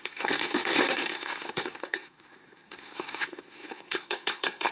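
A small brown paper packet crinkling as it is handled. Near the end comes a quick run of sharp clicks as small metal screws clink together.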